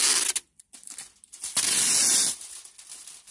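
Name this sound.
tape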